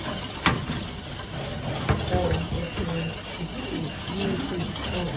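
Wire balloon whisk beating a thin liquid in a stainless steel bowl, with two sharp knocks about a second and two seconds in. Faint voices underneath.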